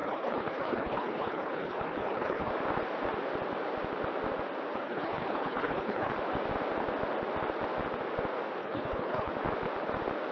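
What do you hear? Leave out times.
Loud wind rush and buffeting on the onboard camera of a Mini Talon RC plane in flight, with the steady hum of its Sunnysky 2212 brushless motor and propeller running underneath.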